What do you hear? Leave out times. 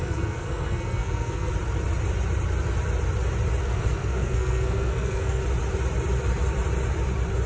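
Old fire truck driving steadily, its engine running, heard from inside the cab.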